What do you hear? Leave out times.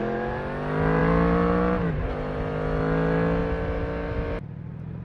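Yamaha MT-10's crossplane inline-four on its stock exhaust, revving hard as it accelerates.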